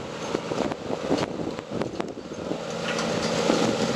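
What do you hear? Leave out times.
Large farm tractor engine running steadily under load as it pulls a deep-tillage cultiplow through the soil.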